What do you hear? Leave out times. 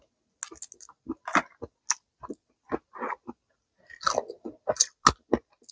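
Eating sounds: chewing and irregular sharp crunches and wet clicks as raw crab and Thai salad are bitten and chewed.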